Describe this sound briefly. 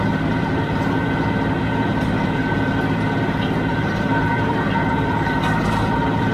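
John Deere 5055D tractor's diesel engine running steadily at working speed, driving a John Deere 348 square baler.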